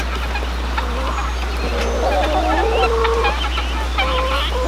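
A flock of hens clucking and calling, with one longer wavering call in the middle and quicker short clucks near the end.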